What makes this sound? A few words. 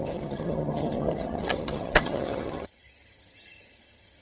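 skateboard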